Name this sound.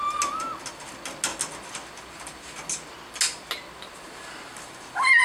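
cat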